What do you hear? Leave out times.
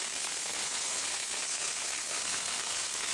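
Pyro Planet White Noise 500-gram firework fountain firing: a dense, continuous crackle over a steady rush of sparks, loud and unbroken throughout.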